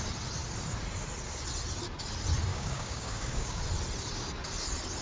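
Aerosol spray-paint can hissing as it lays long strokes, with the hiss stopping for a moment twice, about two seconds in and near the end, as the nozzle is let go. A low steady rumble sits underneath.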